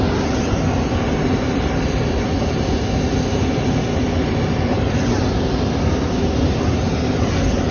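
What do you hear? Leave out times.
Steady, unchanging rumble with a hiss over it, from equipment running and a brazing torch burning at the copper filter-drier joint.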